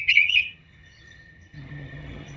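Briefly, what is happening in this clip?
Orange-headed thrush singing.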